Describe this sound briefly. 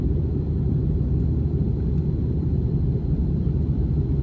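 Airbus A321 cabin noise during descent: a steady low rumble of airflow and engines with a faint thin high tone.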